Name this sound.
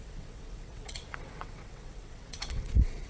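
computer mouse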